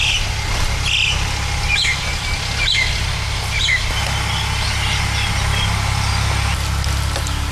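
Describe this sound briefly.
A bird chirping.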